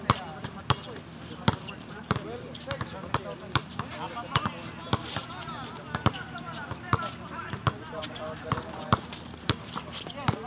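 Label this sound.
basketball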